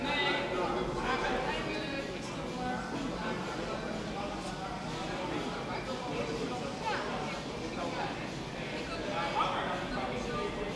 The sound of a BBQ party my neighbors had last summer. Recorded from my bedroom window.
Recorded with Zoom H2 internal mics.